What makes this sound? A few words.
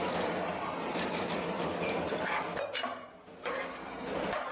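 pouring and stirring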